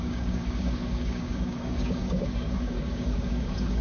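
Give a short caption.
Aquarium filtration running: a steady flow and trickle of water, with a low steady hum underneath.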